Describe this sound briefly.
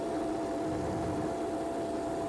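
Electric drift kart's ChargedUp3D v3 motor whining steadily at full throttle near its top speed of about 44 mph, over a rough rushing noise.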